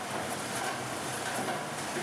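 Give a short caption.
Stainless-steel cocoa cake crusher running, breaking up chunks of pressed cocoa cake fed into its hopper: a steady grinding noise full of crackling and rattling knocks.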